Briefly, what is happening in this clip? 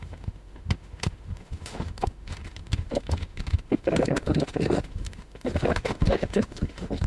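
Small plastic Lego Technic pieces clicking and rattling as they are handled, sorted and pushed together: a string of short sharp clicks with spells of rummaging.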